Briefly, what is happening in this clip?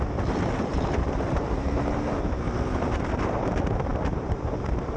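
Motorcycle engine running while riding, its pitch rising and falling with the throttle.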